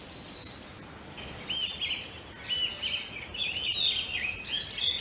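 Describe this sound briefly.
Woodland birdsong.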